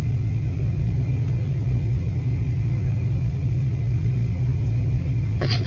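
A steady low hum with a faint high whine over it, and two brief scratchy sounds just before the end.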